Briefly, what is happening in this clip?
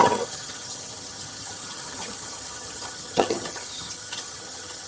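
Washing up: dishes and plastic baby bottles knocking against each other a handful of times over a steady hiss.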